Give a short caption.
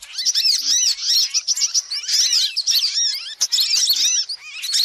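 Sunbird calls played as a bird-lure recording.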